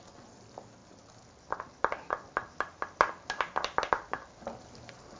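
Wooden spatula scraping and tapping cooking cream out of a small container into the pan: a quick run of light clicks and knocks, several a second, beginning a little under two seconds in and stopping about four and a half seconds in.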